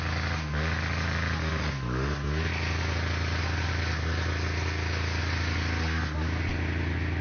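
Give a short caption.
Trail motorcycle engine running steadily close by. Its note dips and wobbles briefly a few times with changes in throttle.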